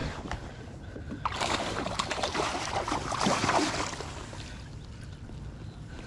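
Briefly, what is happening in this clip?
Water sloshing and lapping around a kayak as it moves, swelling several times, with scattered short knocks and clicks from handling the rod and gear on the hull.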